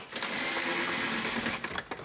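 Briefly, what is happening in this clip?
Cordless power screwdriver running in two spurts as it backs out the screws holding the dash trim.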